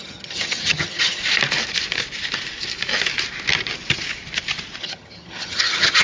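Clear plastic cash-envelope sleeves and paper bills rustling and crinkling as the pages of a ring binder are flipped through, with light taps and clicks. Near the end comes a short steady buzz, about half a second long.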